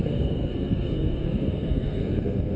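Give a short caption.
Airflow buffeting the microphone of a paraglider pilot's camera in flight, a loud, steady low rumble.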